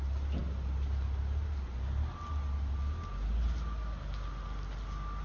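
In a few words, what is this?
reversing beeper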